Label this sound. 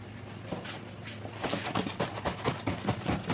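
paper towel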